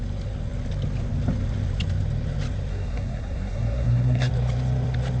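Small boat's outboard motor running at low speed, its steady hum getting louder and a little higher a little over halfway through as it is throttled up. Scattered light clicks come over it.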